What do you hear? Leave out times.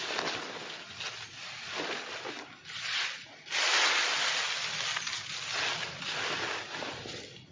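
Dry leaves rustling and crackling in several bursts as they are grabbed by gloved hands and pushed down into a woven plastic compost bag, the bag's fabric rustling with them.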